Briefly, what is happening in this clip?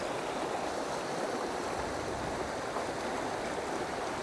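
Steady rushing of a river flowing over and around rocks.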